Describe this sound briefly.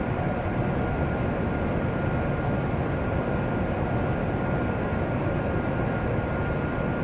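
A W7-series Shinkansen train standing at the platform, its onboard equipment running with a steady hum under the noise of the enclosed station.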